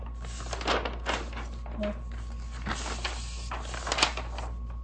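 Pages of a paper instruction manual being flipped: several quick paper rustles and swishes, the loudest a little past four seconds in.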